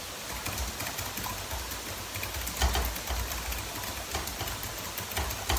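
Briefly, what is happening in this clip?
Typing on a slim low-profile keyboard.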